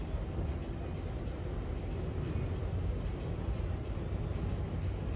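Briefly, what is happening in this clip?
Inside a moving R188 New York subway car: a steady rumble of wheels on rail and running gear.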